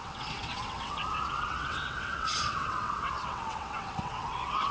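Emergency vehicle siren wailing, its pitch slowly rising and falling, about one rise-and-fall every three and a half seconds. A brief sharp sound comes about halfway through.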